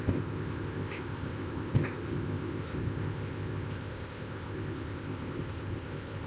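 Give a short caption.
A steady low mechanical hum, like a running fan, fills the room.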